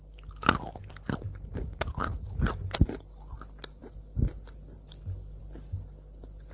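Bites and crunching chews of a chunk of white edible chalk coated in cocoa sauce, picked up close by a clip-on microphone. A quick run of sharp, brittle cracks comes in the first half, then a few scattered crunches as the chewing slows.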